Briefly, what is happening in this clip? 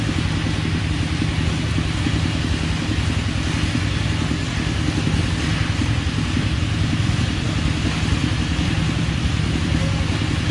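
Steady low motor drone that does not change.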